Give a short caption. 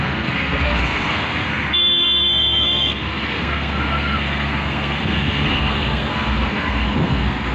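Floodwater rushing across a road in a steady roar, with a heavy truck's engine running as it drives through the water and voices in the distance.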